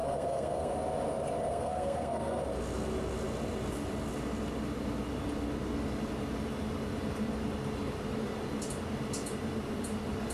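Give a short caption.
ČD class 842 diesel railcar running along the line, heard from the driver's cab: a steady engine drone mixed with wheel and rail noise.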